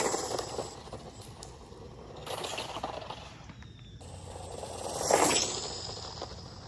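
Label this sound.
RC car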